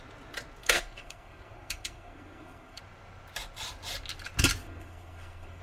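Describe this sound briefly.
A small black Panini Noir trading card box being cut and pried open by hand: a run of short scratchy clicks and scrapes of cardboard and wrapping.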